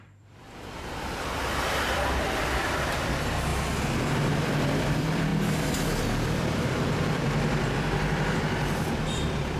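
Cabin noise inside a moving van: a steady rush of road and engine noise that swells up over the first second or two, then holds.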